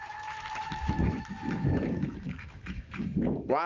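A man speaking Somali through a handheld microphone and public-address system. For about the first two seconds a steady high ring sounds over the voice, typical of PA feedback.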